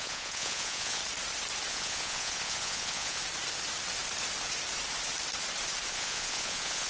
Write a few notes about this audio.
it's raining in so-called "Gallows" wood...